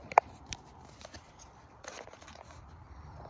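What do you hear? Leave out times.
Handling noise from a phone held in the hand: scattered rustles and clicks as fingers shift on the phone.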